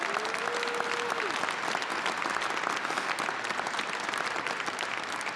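Crowd applauding, a dense patter of hand claps that starts to die down near the end.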